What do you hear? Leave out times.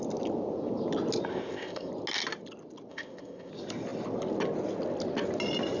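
Two people eating close to the microphone: chewing mouthfuls of radish rice, with metal spoons clicking and scraping against stainless steel bowls.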